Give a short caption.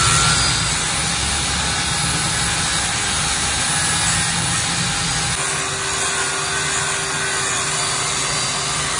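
Electric angle grinder running and grinding the rusty cast rear axle housing of a tractor: a steady high whine with the rasp of the disc on metal, changing abruptly a few times.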